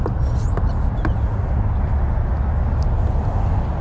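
Steady low outdoor background noise with no distinct source, broken by a few faint clicks in the first second and a half.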